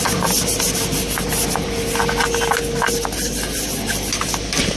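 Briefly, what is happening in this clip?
Hand scraping and scratching at lead-acid battery posts and terminal clamps, irregular short strokes and clicks, to scrape off corrosion and grime. Swells of hissing come and go between the bouts of scraping.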